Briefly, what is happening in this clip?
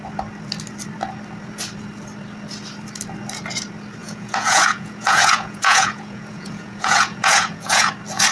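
Knife chopping red bell peppers on a wooden cutting board, in runs of quick strokes with short pauses between, over a faint steady hum.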